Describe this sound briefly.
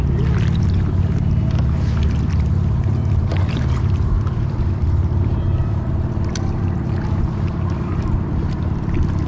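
A low, steady engine drone runs throughout, shifting slightly in pitch a few times, with scattered small clicks and knocks.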